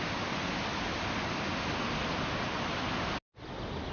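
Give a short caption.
Rushing water of a waterfall, a steady roar heard across several short clips that cut in and out.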